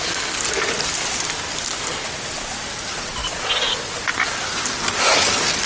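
Road bicycles climbing past on a wet tarmac lane: a steady hiss of tyres on the wet surface, swelling briefly as a rider passes close about five seconds in, with a couple of sharp clicks just before.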